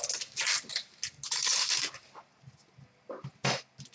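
A trading-card pack wrapper crinkling and cards being handled in short rustling bursts, then two sharp clicks near the end as cards are set down on a glass counter.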